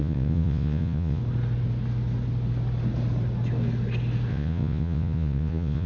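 Steady low hum filling a large gymnasium between readings, with a few faint taps and rustles over it.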